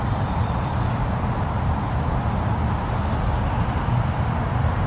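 Steady low rumble of distant road traffic, with a few faint high bird chirps now and then.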